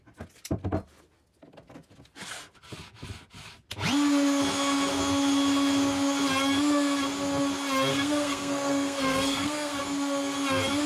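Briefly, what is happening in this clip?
A few knocks and clicks.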